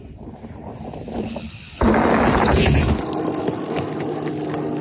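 Hardtail mountain bike riding close past the camera on a dirt trail: a sudden loud rush of tyre and frame rattle for about a second, then quieter tyre noise on dirt with a few light clicks.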